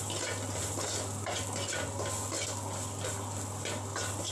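A metal ladle stirring and scraping sliced shallots around an aluminium kadai, with strokes about every half second over the sizzle of the hot oil as the onions begin to sauté.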